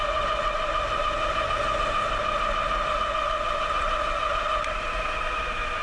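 Steady high-pitched whine of two Bafang 750 W geared hub motors driving the e-bike at full power at about 34 mph, with a low wind rumble underneath. The pitch starts to drop slightly near the end as the speed eases off.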